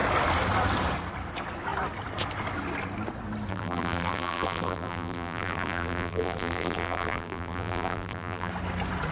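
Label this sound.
waves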